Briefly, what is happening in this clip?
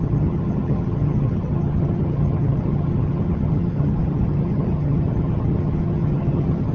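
Airport shuttle bus idling, heard from inside the cabin: a steady low engine hum.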